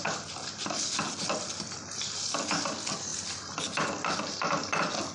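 Stone pestle crushing and grinding garlic cloves with coarse salt and ground coriander in a stone mortar (cobek): irregular knocks and gritty scraping of stone on stone, a few a second. Under it, a steady sizzle of food frying in hot oil.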